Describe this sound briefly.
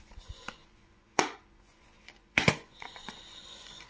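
Crinkling and tearing of packaging being handled.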